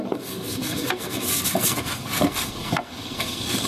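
Stiff-bristle scrub brush scrubbing a wet plastic motorcycle fairing: a continuous rough rubbing, broken by several sharp clicks.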